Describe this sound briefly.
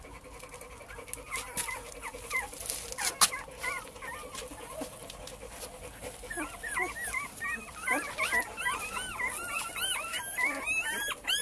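Cane Corso puppies whimpering and squeaking in a pile.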